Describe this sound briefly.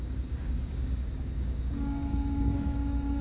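The ferry boat's engine runs with a low, steady rumble.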